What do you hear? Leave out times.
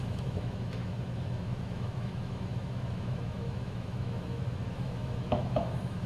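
Steady low hum of a running machine in the kitchen.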